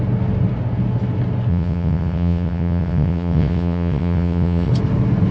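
Semi-truck diesel engine drone and road noise heard inside the cab while driving at speed, a steady low hum with rushing noise. There is one brief click about four and a half seconds in.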